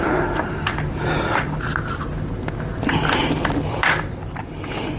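Office chair's five-star base being handled while a caster wheel is pushed back into the end of a leg: scattered light clicks and knocks, with one sharper click about four seconds in.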